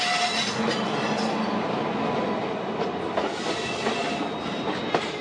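Two trains passing each other on adjacent tracks: the steady rush and wheel clatter of an oncoming passenger train's electric locomotive and coaches going by close alongside the moving train, with a few sharp clicks of wheels over rail joints toward the end.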